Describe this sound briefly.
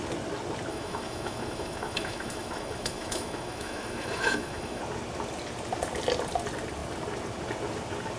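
Scattered clinks and knocks of a ceramic bowl and metal tongs against a stainless steel pot as the bowl is dipped into hot water to warm it.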